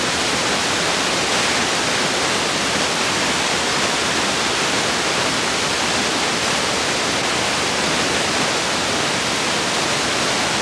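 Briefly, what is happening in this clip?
Steady, even hiss with no distinct sounds in it: the noise floor of an old silent film's transfer, not sound from the scene.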